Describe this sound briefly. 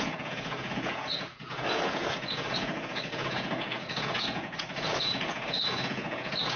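A person eating: chewing noises with a few louder bursts.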